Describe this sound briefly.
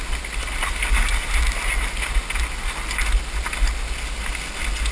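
Wind buffeting the helmet camera's microphone as a low, gusting rumble during a descent over a loose gravel track, with scattered rattles and knocks from the ride over stones.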